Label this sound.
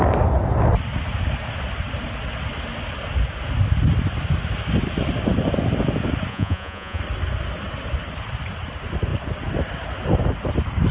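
wind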